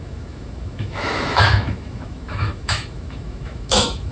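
Hands handling a ceiling-mounted light fixture and its cord. There is a short rustle about a second in, then a few sharp clicks and knocks near the end, the last with a low thump.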